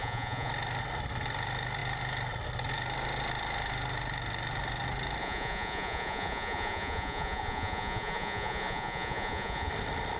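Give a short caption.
ATV engine running steadily under way on a dirt trail, heard up close from the front of the quad.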